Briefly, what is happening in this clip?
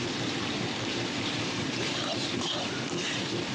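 Sliced franks and bacon frying in a pan with sauce, a steady sizzle, as they are stirred by hand with several short scrapes of the utensil against the pan.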